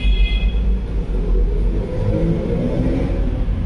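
A steady low rumble, with a drone that rises and then falls in pitch through the middle, and a brief high squeak just after the start.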